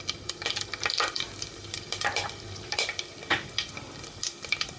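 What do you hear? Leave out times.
Whole spices (cumin seeds, black peppercorns, cinnamon, cloves, cardamom) sizzling in hot mustard oil, with many irregular sharp crackles and pops as they fry for the tempering.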